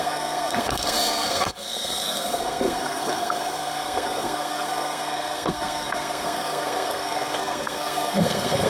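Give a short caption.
Steady hum with several fixed tones, picked up through an underwater camcorder housing, broken by a few sharp clicks and knocks.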